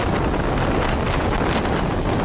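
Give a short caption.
Wind blasting across the microphone at the open door of a moving local train, mixed with the steady running noise of the coach on the track.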